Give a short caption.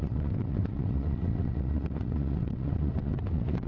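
Helicopter cabin noise in flight: a loud, steady engine and rotor drone heard from inside the cabin, with a faint steady whine above it.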